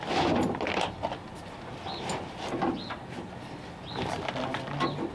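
Heavy textured rubber floor mat being shifted and pressed down onto a car floor, with a louder scuffing flop about half a second in. A bird chirps in the background, short high chirps every second or so.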